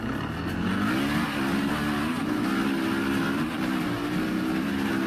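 KTM dirt bike engine running under the rider as the bike moves along. It revs up in pitch twice, about a half and two seconds in, then holds a steady speed.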